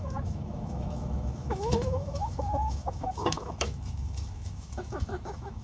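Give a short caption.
A small flock of hens clucking.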